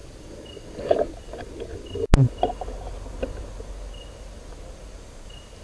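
A single rifle shot about two seconds in, sharp and loud, its report dying away over about a second, with a few small knocks and rustles after it. Light handling rustle comes just before the shot, and a faint high insect-like chirp repeats every second or so.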